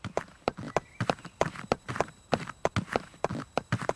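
Footsteps clicking on a pavement: a quick, even run of hard steps, several a second, with a second set of steps overlapping the first.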